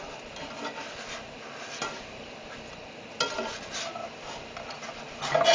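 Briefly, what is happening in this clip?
Black spatula scraping and sliding under a large pancake in a nonstick frying pan: a series of short scrapes.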